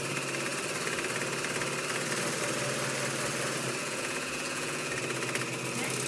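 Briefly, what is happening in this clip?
Janome AirThread 2000D serger running steadily at an even speed, its needle and loopers stitching a fast, fine rhythm as it sews a three-thread seam along a folded cotton strip.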